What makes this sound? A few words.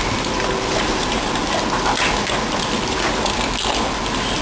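clicks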